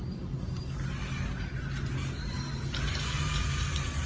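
Small electric gear motors of a remote-controlled robot car with a robot arm, running over a steady low hum; the motor sound grows louder and higher about three seconds in.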